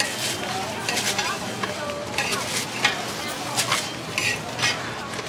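Raw Fuzhou buns being set down one at a time on a large hot flat frying pan. The pan gives a light steady sizzle, with a short burst of sizzle or a soft tap about once a second as each bun lands.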